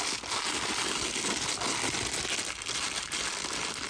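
Thin clear plastic coin bag crinkling and tearing as it is pulled open by hand, a busy crackle of small snaps.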